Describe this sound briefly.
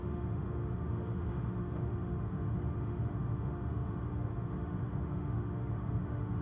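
Steady hum of a Tobu N100 Spacia X electric train's onboard equipment while it stands at the platform.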